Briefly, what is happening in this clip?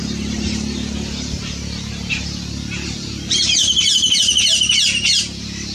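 White-throated kingfisher calling.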